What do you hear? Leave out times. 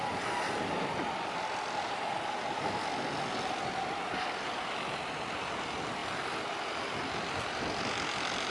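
Steady outdoor background noise with a faint hum, like distant engines or machinery; nothing stands out.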